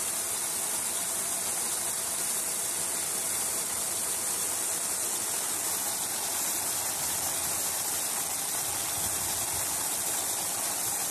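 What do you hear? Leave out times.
Whole-kernel corn pouring steadily from a vending machine's chute into a plastic barrel, a continuous rush of kernels falling onto the pile.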